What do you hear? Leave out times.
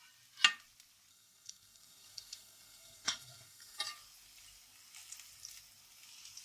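Zucchini fritters sizzling in shallow oil in a frying pan, with the scrape and clink of a metal fork and slotted spatula against the pan as they are turned over one by one.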